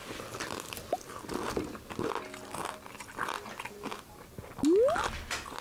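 Crispy fried chicken being bitten and chewed close to the microphone: repeated sharp crunches of the fried coating. Near the end a single short rising tone is the loudest sound.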